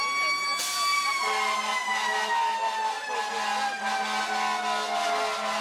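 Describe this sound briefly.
Fire truck siren wailing.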